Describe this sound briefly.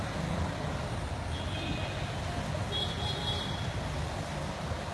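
Vehicle engine running with a steady low rumble under a constant rushing wash of water as it drives along a flooded street, with short high tones sounding a few times.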